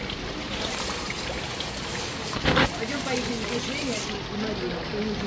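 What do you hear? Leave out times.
Background chatter of visitors and children's voices over the steady trickle of small fountains.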